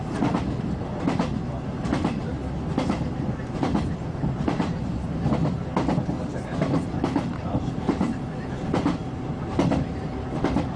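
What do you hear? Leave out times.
A diesel passenger train running at steady speed, heard from inside the carriage.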